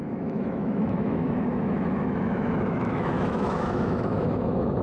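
The rumble of a Falcon 9 v1.1 rocket's nine Merlin 1D engines heard from a distance as it climbs after liftoff. It swells over the first second, then holds loud and steady.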